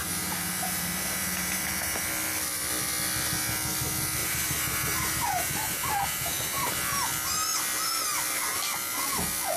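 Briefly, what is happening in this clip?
Three-week-old poodle puppy squeaking and whimpering in many short, high, rising-and-falling cries, in bursts, over the steady hum of a small cordless pet clipper trimming its fur.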